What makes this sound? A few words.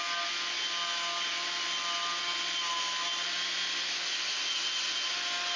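angle grinder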